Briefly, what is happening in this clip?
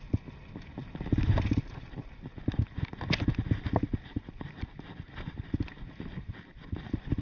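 Mountain bike ridden fast down a dirt singletrack: a jumble of rattles and knocks from the bike bouncing over the bumpy trail, with low rumble.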